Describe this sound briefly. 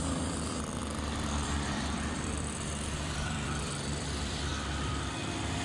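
Small two-stroke moped engines running as a string of vintage mopeds passes one after another.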